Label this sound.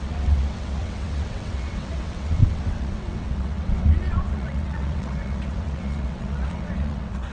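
hum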